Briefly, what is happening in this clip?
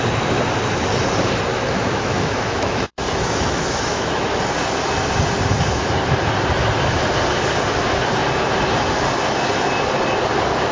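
KiHa 8500 series diesel railcar running at close range, a steady rumble.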